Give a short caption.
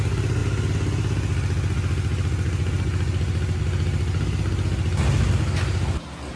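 Bajaj Dominar's single-cylinder engine idling steadily, running with engine flush mixed into the old oil before the oil is drained.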